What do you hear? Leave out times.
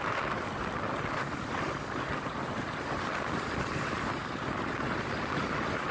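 Wind buffeting the microphone of a phone carried on a moving vehicle, an uneven rushing noise with the vehicle's running and road noise underneath.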